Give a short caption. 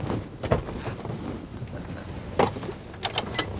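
Handling sounds inside a car: a few soft knocks.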